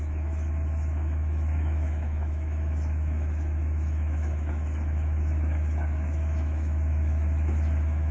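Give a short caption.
Motor grader's diesel engine running as the machine approaches and passes close by, a steady low rumble getting gradually louder.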